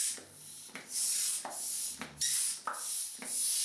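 Hand balloon pump being worked in strokes, about one a second, each giving a short rush of air as it inflates a 260 modelling balloon inside a clear 12-inch latex balloon.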